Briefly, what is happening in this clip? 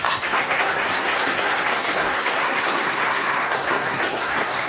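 Audience applauding.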